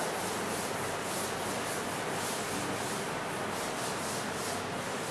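A chalkboard being wiped clean with a blackboard duster: a steady rubbing scrape in repeated back-and-forth strokes.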